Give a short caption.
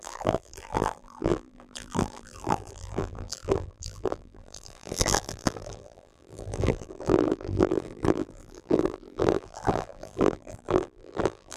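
A person biting and chewing a moulded block of ice close to the microphone: rapid sharp cracks and crunches.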